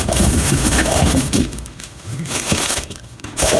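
Cardboard packing and plastic wrapping rustling and crinkling as a new air cleaner is unpacked from its box, then a quieter spell and one short, sharp rustle near the end.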